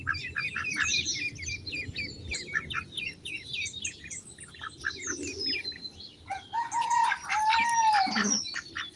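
Indian Runner ducklings peeping, rapid high-pitched peeps that go on throughout. About six and a half seconds in, a longer, lower call arches up and falls away over a second or so.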